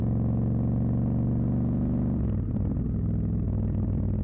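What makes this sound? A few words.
motorcycle engine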